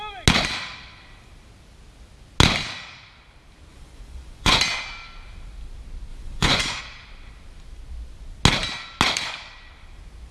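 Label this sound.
gunshot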